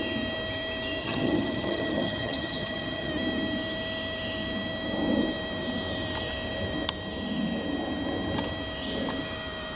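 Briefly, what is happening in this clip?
A Syrphus hoverfly "singing" while it sits still with its wings folded: a steady, high-pitched whine held on one pitch with overtones.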